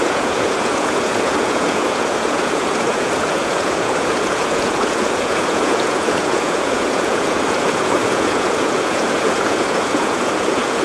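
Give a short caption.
Shallow stream water rushing and splashing over and around rocks, a steady rush without a break.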